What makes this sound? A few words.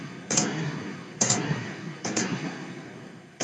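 computer mouse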